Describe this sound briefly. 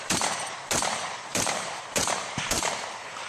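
Competition shotgun fired in a fast string.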